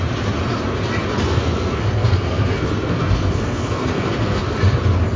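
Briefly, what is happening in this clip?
Amusement-ride car rumbling steadily along its track through a rock tunnel.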